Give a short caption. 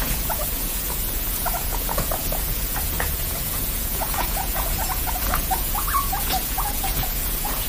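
Guinea pigs making soft, short squeaks.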